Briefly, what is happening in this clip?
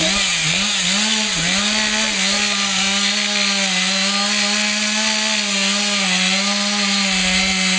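Two-stroke chainsaw felling a Douglas fir.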